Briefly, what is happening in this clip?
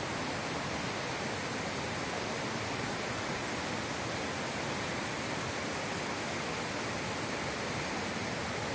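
Rushing water of a small waterfall and rocky river rapids: a steady, even rush.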